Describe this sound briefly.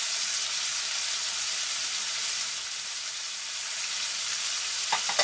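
Potatoes, onions and masala frying in oil in a karahi, with fresh capsicum, peas, dill and coriander just added on top: a steady sizzle.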